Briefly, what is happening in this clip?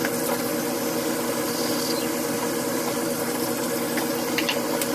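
Steady running water from a bathroom sink tap during tooth-brushing.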